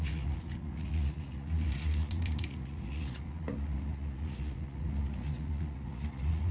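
French fries crunching and crackling under socked feet as they are trampled and ground into the floor, in scattered short bursts, over a steady low rumble.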